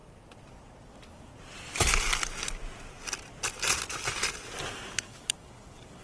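Close crackly rubbing and scattered clicks of wet fingers turning a rough red crystal in the hand, densest and loudest in two spells of about a second each near the middle.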